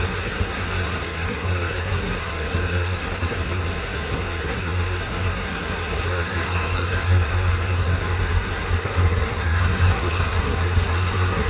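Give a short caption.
A 2009 Yamaha FZ6R's inline-four engine running steadily at cruising speed, mixed with the rush of riding wind on the camera's microphone.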